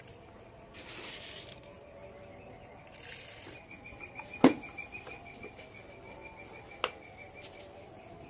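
Nuts dropped by hand into a glass jar, rattling against the glass in two short pours, then a sharp knock and later a lighter click as the jar and its lid are handled. A faint, steady, high whistling trill runs behind the second half.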